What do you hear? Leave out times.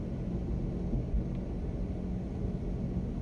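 Inside a moving car's cabin.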